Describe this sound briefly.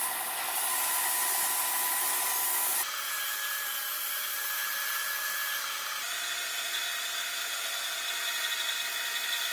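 Bench belt-and-disc sander running and sanding the wooden handle of a corn axe.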